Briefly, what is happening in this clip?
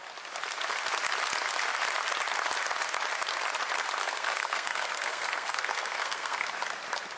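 Audience applauding at the close of a speech.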